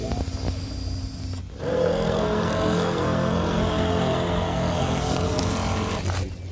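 Radio-controlled model landing craft's drive running steadily as it moves off across the water, a hum with several steady tones. It starts suddenly about one and a half seconds in and stops suddenly near the end, after a quieter outdoor background with faint chirps.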